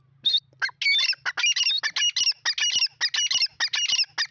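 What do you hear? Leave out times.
Grey francolin calling.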